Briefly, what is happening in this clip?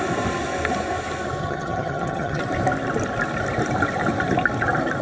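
Underwater sound of scuba diving: a muffled rumble and bubbling of exhaled regulator air, swelling and ebbing, with a fine crackling throughout.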